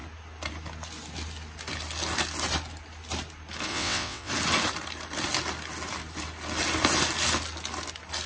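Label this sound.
plastic bag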